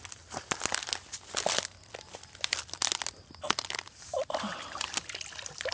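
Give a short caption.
Irregular rustling and crunching of dry grass, twigs and leaves as someone walks and pushes through undergrowth at a ditch edge, handling a plastic eel-trap tube.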